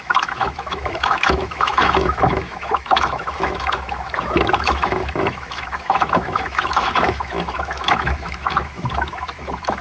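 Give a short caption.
Water splashing and rushing against the hull of a sailboat under way, an uneven, continuous wash.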